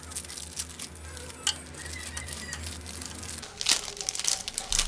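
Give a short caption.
Plastic Olino wafer wrappers crinkling and tearing as packet after packet is opened by hand, in irregular bursts of crackle.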